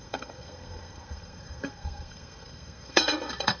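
A low steady background from a pot of pork intestines boiling over a wood fire, with a few faint isolated clicks. A voice speaks briefly near the end.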